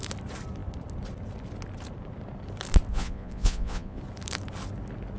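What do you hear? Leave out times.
Hands squeezing, pressing and stretching thick slime, making irregular crackling clicks and pops.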